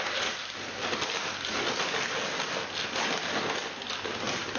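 Compressed wood-pellet litter rattling and pouring into a plastic measuring jug as it is scooped out of a paper sack: a dense, continuous patter of many small clicks.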